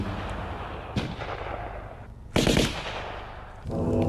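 Gunfire: a faint single shot about a second in, then a short burst of several rapid shots from an automatic weapon a little past halfway, each with an echoing tail.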